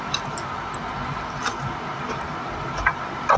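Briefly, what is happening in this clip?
A person eating with their fingers: faint scattered clicks of mouth and fingers.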